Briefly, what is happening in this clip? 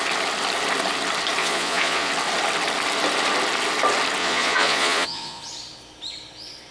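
Tomato sauce simmering in a frying pan while a wooden spoon stirs penne through it, with small scraping clicks.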